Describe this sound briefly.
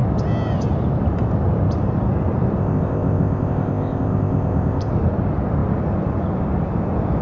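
Outdoor background of a steady low rumble, with bird calls over it.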